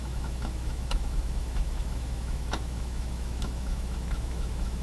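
A few light, irregularly spaced clicks and ticks from handling a plastic model car body while wiping it with a cloth, over a steady low hum.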